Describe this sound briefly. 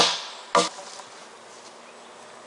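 Axe chopping wood: a few light taps.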